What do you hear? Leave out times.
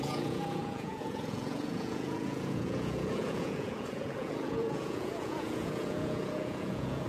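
Steady road noise from an electric tricycle under way, heard from inside its passenger cabin, with a faint steady whine running through it.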